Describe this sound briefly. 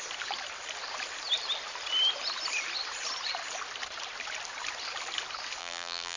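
Shallow stream babbling steadily, with small songbirds twittering over it in quick, high chirps.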